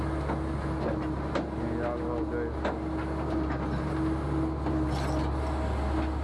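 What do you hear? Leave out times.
Rollback tow truck's engine running steadily at idle, a constant low hum with voices talking over it.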